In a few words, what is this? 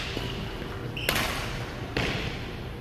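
badminton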